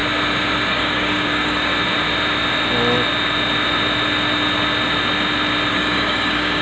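Electric motor fed by a VFD inverter, running steadily at 60 Hz: a constant hum with several steady high whining tones from the motor and drive.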